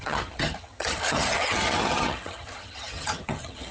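Pages of a hardcover picture book being turned by hand: a few sharp paper flaps and knocks, then a longer paper rustle about a second in, and softer handling sounds near the end.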